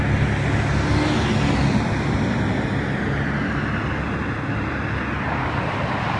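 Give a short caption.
Road traffic: cars passing one after another on a multi-lane street, each rising and fading as it goes by.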